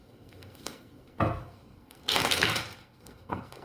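A tarot deck being shuffled by hand: a short burst about one and a half seconds in, a longer and louder one just past halfway, and a lighter one near the end.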